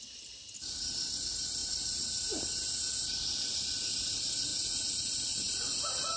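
Steady, high-pitched chorus of insects, starting abruptly about half a second in, with a few faint calls near the end.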